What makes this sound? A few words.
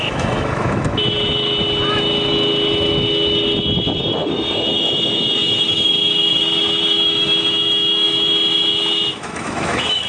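vehicle horn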